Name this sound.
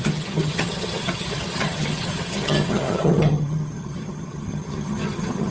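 stirring pot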